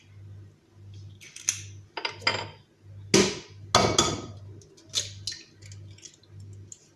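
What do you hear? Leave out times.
Eggs cracked one after another on the rim of a glazed ceramic mixing bowl: a series of sharp taps and knocks.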